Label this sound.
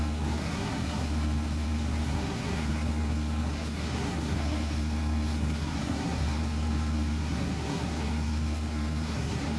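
boat engine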